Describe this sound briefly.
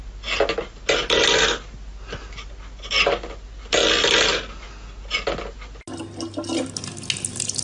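Metal bowls clattering and scraping on a wooden floor in a string of short, irregular bursts.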